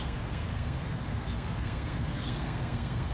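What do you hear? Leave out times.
Outdoor garden ambience.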